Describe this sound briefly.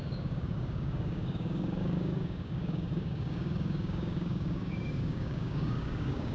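Motorcycle engine running at low speed, heard from the rider's seat, mixed with the engines of the surrounding motorcycles, tricycles and cars in slow traffic.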